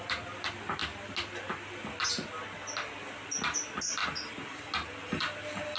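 Silicone pop-it fidget toys being pressed by two children's fingers, the bubbles popping in short, soft clicks at an uneven pace of roughly two a second.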